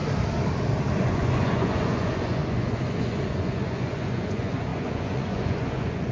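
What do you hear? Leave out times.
Ocean surf breaking and washing up a sandy beach: a steady rushing noise of waves.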